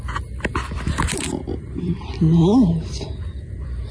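Close handling noise of a hand and cat fur rubbing against the phone's microphone, with a sharp rustling clatter about a second in. A little past halfway comes a brief low vocal sound that rises and then falls in pitch.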